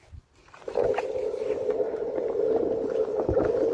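A Onewheel's electric hub motor starting about a second in and then running with a steady whine as the board rides over a dirt trail, with small clicks and knocks from the tyre and board.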